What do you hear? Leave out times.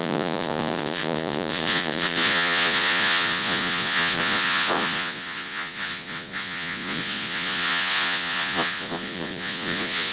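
Wind rushing over the microphone and skis scraping over packed snow while skiing downhill, a steady rushing noise with several louder swells.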